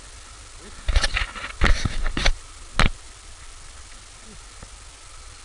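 Handling noise as an arm brushes and knocks against the camera: a short run of rubbing and knocks a little past half a second in, then one sharp click about two and a half seconds in, over a steady low rumble.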